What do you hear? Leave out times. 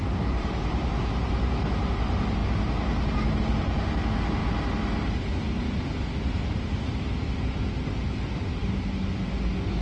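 A bus engine pulling away.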